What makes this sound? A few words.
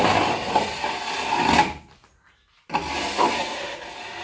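plastering trowel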